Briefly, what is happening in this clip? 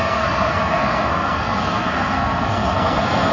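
Airbus A310-304's twin General Electric CF6-80C2 turbofan engines running as the airliner taxis and turns onto the runway.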